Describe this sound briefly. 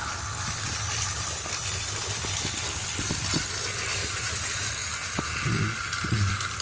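Battery-powered toy engine running along plastic track: a steady whirring hiss with scattered light clicks.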